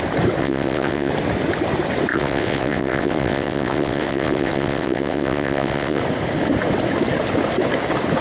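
Geothermal mudpots bubbling: gas bursting up through wet mud in a continuous run of small, irregular low pops.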